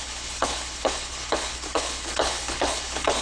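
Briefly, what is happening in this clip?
Chalk striking a blackboard as short vertical lines are drawn one after another.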